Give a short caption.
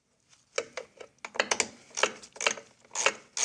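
Ratchet wrench with a 3/8 socket clicking in quick back-and-forth strokes as it loosens the nut on the shift rod connector's pin.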